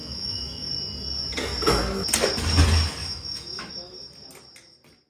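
Crickets chirring in a steady high tone, with a few knocks and scrapes as rice is scooped by bucket out of the big metal cauldron, and faint voices in the background. It all fades out near the end.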